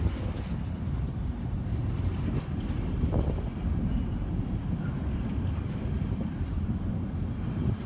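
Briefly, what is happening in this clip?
Intermodal freight train's container wagons rolling past at close range: a steady low rumble of steel wheels on rail, with a few sharper clanks over the rail joints.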